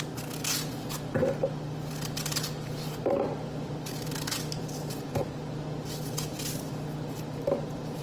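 Knife slicing a crisp apple in the hand with many short crunchy cuts, and apple pieces dropping into a plastic NutriBullet blender cup with three dull knocks, the loudest about three seconds in. A steady low hum runs underneath.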